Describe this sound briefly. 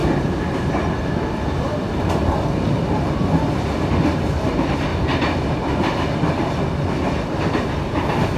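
Trensurb electric commuter train running at speed, heard on board: a steady rumble of wheels on rail, with a few sharp clacks from the wheels.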